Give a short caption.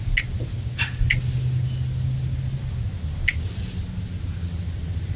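Six or so short, sharp, high-pitched clicks at irregular intervals over a steady low background hum.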